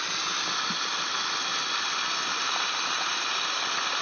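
Bathroom sink faucet running, a steady stream of water splashing into the basin with an even hiss.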